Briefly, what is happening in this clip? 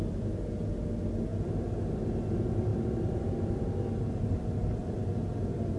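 Steady low rumble of a car driving at city speed, heard from inside the cabin, with road and engine noise. A faint whine above it rises and falls several times as the car speeds up and slows.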